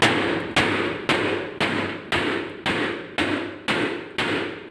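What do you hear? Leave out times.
Hammer blows on the rusty sheet-metal casing of an old electric stove.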